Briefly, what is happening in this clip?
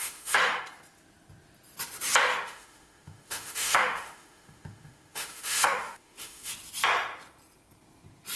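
Chef's knife cutting a raw apple on a wooden cutting board: each cut gives a crisp crunch through the apple and a tap of the blade on the board.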